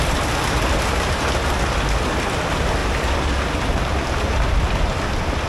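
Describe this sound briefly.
Steady rushing of river water flowing through the channel below.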